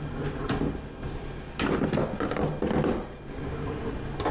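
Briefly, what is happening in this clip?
Eggs being handled out of a plastic egg carton and set into a clear plastic egg container on a stone countertop.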